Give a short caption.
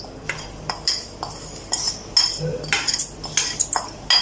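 A metal spoon clinks and scrapes against a glass plate and a steel bowl as spices are tapped off the plate into the flour. The clinks come scattered.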